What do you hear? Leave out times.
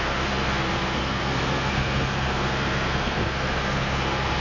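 Cessna 172's piston engine and propeller droning steadily in the cockpit under a loud rush of airflow noise, on approach to landing.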